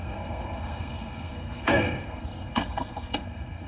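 A sharp metal clank about two seconds in, followed by a few lighter clicks and taps, from a car's driveshaft being worked loose from underneath.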